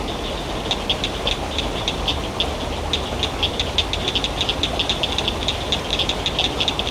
evening frogs at brushy creek, Round Rock TX
Texas, USA